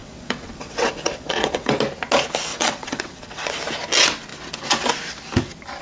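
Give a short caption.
Cardboard smartphone box being handled and its inner box slid out of the outer sleeve: a series of short soft scrapes and rustles of card on card.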